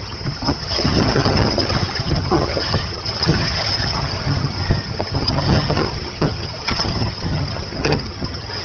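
A whitewater kayak and paddle bumping and scraping against rock and branches at the river's edge: irregular knocks and rubs, some sharp, over the river's steady background.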